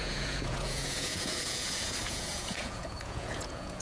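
A steady hiss of background noise, with one sharp click a little before three seconds in.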